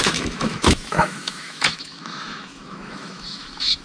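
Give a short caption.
Sharp knocks and clicks of gear being handled in a kayak.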